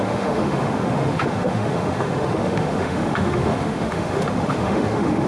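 Sailboat under sail: a steady rush of wind and water, with wind buffeting the microphone and a few scattered light ticks.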